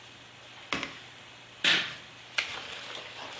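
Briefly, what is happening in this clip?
Hand whisk stirring wet cake batter in a bowl. A few sharp knocks.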